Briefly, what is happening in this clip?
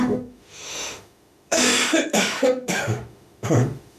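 A man's harsh, chesty morning cough coming in about seven fits, each a run of several coughs in quick succession, with short pauses between them. It is a lingering cough that will not clear up.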